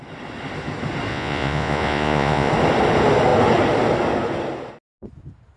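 Keisei Electric Railway train passing over a level crossing: a loud, rushing rumble that builds to its loudest about three and a half seconds in, mixed with wind on the microphone. It cuts off abruptly about four and a half seconds in, leaving only faint scattered sounds.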